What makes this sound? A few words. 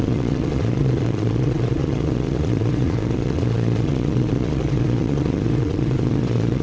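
ATV engine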